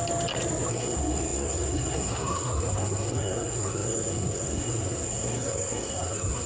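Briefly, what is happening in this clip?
Steady, high-pitched insect chorus that does not let up, with a low rumble underneath and a few faint clicks.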